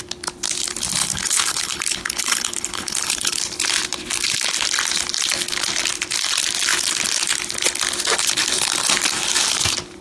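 Foil Pokémon booster pack wrapper and clear plastic packaging crinkling in the hands as the pack is pulled open, in dense bursts of crackling that stop about nine and a half seconds in.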